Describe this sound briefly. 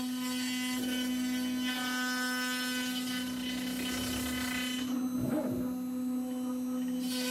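Onefinity Elite Foreman CNC router cutting wood: the spindle runs with a steady whine while the bit carves.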